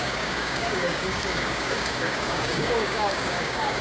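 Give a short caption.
Three-rail O-gauge model trains rolling around the layout track, with a constant murmur of people talking in the room.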